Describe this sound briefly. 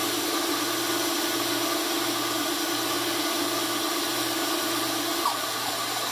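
Bandsaw running while its blade cuts straight across a small wooden block for an inlay.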